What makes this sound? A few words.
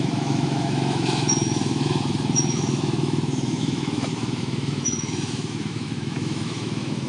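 vehicle engine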